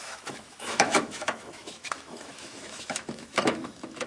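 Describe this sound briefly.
Irregular knocks, clicks and creaks from the crumpled aluminium leading-edge skin of a light aircraft's bird-strike-damaged wing being handled and pressed.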